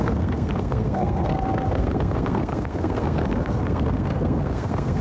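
Heavy wind buffeting the microphone while travelling along a road in a moving vehicle, with a short held tone about a second in.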